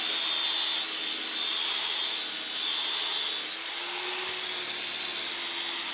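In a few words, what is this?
polisher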